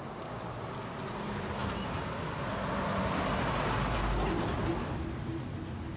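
A car passing by on the road. Its engine and tyre noise swells to a peak about three and a half seconds in and then fades.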